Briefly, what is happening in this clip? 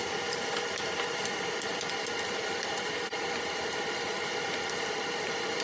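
A spoon stirring thick stew in a pot.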